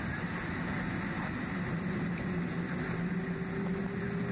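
Steady cabin noise inside a Boeing 767-300ER on the ground: the low rumble and hum of its GE CF6-80C2B6 engines and air system. A faint steady whine joins in about two seconds in.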